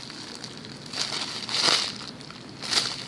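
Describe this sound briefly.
Thin clear plastic bag crinkling in repeated, unevenly spaced bursts as a foam squishy toy is squeezed and pressed inside it.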